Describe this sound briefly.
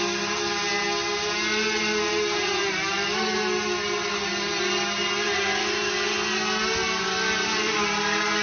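DJI quadcopter drone hovering, its propellers and motors giving a steady multi-toned whine whose pitch wavers slightly now and then as it holds position.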